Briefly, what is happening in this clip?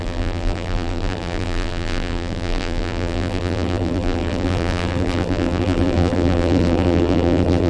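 Jet airliner engines heard from inside the cabin at takeoff power during the takeoff and climb-out, a loud steady noise with a held whine.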